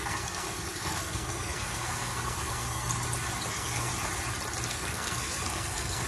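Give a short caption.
Breaded catfish fillets frying in a deep pan of hot oil, with a steady hiss.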